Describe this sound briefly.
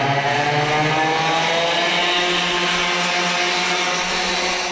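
Engines of several Mini and Micro class racing karts running on track, their pitch rising and falling again and again as they brake into and power out of the corners.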